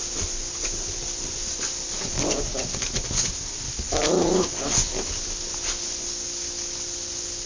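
Small dog making brief low vocal sounds, a short one under two and a half seconds in and a longer one about halfway through, over a faint steady hum.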